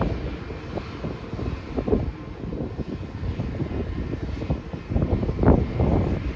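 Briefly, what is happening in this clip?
Airbus A220's Pratt & Whitney PW1500G geared turbofan engines running as the jet rolls down the runway, a steady jet rumble mixed with gusty wind buffeting the microphone.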